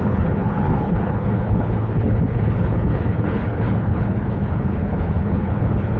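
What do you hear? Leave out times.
Diesel-hauled freight train passing.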